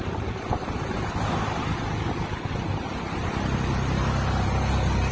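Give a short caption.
Engine of an open-sided passenger vehicle running steadily at road speed, with wind and road noise rushing over the microphone.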